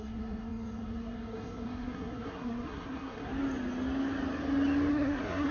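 A motor vehicle approaching along the street, its engine note rising slowly in pitch and growing louder toward the end.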